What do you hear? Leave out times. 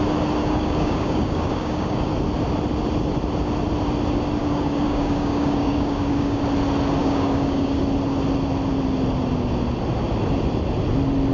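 Motorcycle engine running under way with steady wind rush over the onboard microphone.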